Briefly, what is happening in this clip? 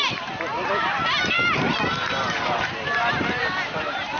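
Many overlapping voices of players and spectators shouting and calling across the field, in short rising-and-falling cries.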